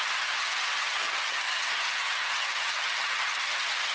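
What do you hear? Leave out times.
A freight train's rear boxcar rolling away on the rails: a steady hiss of steel wheels on track, slowly fading as the car recedes.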